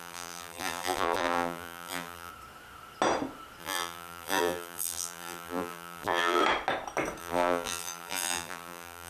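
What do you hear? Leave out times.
Chopsticks knocking and scraping against a stoneware bowl while thick udon noodles are tossed and mixed.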